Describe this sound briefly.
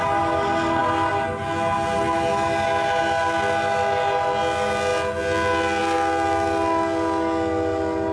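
GE AC4400CW diesel locomotive's air horn sounding in long blasts as the train approaches and passes.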